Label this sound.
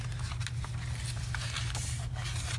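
paper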